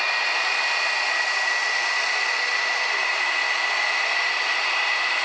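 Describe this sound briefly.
RF-4 Phantom's J79 turbojet engines running: a steady high whine over a loud, even hiss.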